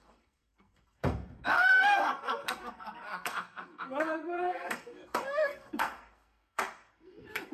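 A plastic bottle part-filled with drink thumps down on a table about a second in, landing upright after a flip. Loud excited shouting and laughter follow at once, with a few sharp claps or slaps.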